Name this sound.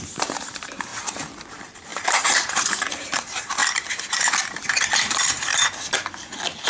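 metal dish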